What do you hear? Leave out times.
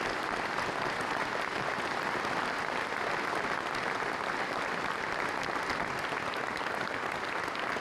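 A large crowd applauding steadily: the dense, even clatter of hundreds of hands clapping.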